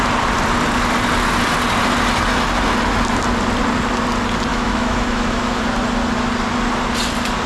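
Steady road traffic on a wide city street, an even wash of tyre and engine noise with a continuous low hum; a sedan passes close by midway.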